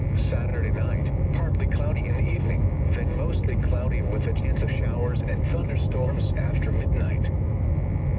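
Automated NOAA Weather Radio voice reading the forecast through a radio receiver, half-buried under steady static and low rumbling hum, the words indistinct.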